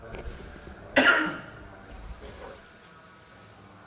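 A single loud, short cough from a man about a second in.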